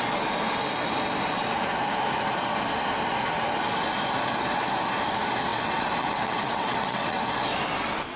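Brazing torch flame hissing steadily, with a thin high whistle, as it heats a leaking joint on a split AC's copper condenser coil; it cuts off about seven and a half seconds in.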